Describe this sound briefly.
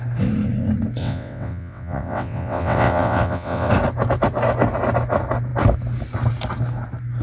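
Cardboard shipping box being handled: scattered rustling and scraping with several sharp knocks, over a steady low hum.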